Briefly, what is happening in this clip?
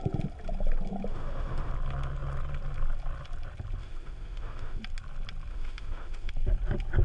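Underwater water noise heard through a GoPro's waterproof housing while swimming: steady rushing and a low muffled rumble.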